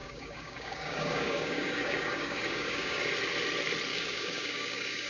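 Kitchen garbage disposal running with a steady low motor hum while cold tap water rushes down into it; the rush grows louder about half a second in. The disposal is running smoothly after its ice clean-out.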